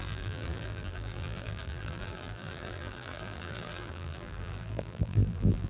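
Low, steady rumble of wind and road noise on a handheld phone's microphone while cycling over a block-paved path, with a few dull thumps near the end.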